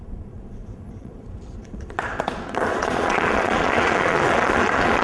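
Audience applause: a few scattered claps about two seconds in, quickly swelling into steady clapping from many hands.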